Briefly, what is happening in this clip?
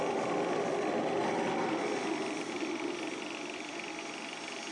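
Foundry melting furnace's burner and air blower running with a steady loud rush.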